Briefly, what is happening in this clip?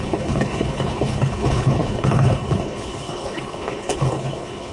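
Plastic spatula stirring thick banana bread batter in a stainless steel bowl.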